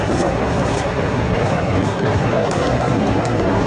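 Stadium background ambience: indistinct distant voices over a steady hiss, with a few faint clicks.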